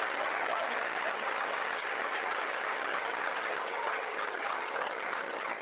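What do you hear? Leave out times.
Audience applauding.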